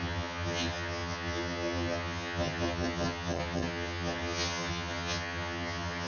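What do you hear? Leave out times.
Pen tip scratching on paper as ink lines are drawn, in clusters of quick short strokes with pauses between them and a few longer scrapes.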